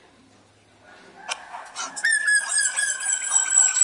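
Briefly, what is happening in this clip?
A caged drongo (srigunting) singing.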